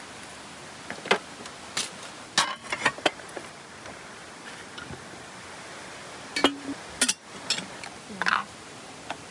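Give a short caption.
Scattered knocks, clicks and clinks of camping gear being handled and set out, over a steady hiss.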